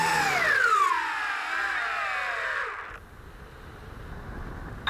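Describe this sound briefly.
Motors of a Tarantula X6 quadcopter whining, heard through the keychain camera mounted on it. The several motor tones hold steady.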